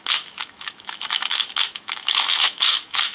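Plastic 3x3 speed cube being turned by hand: quick, irregular clacking of the layers, several turns a second, bunched into a fast run of turns past the middle.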